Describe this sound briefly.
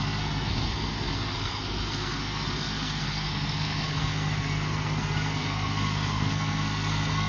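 1987 Huskee garden tractor's engine running steadily while the tractor is driven across grass.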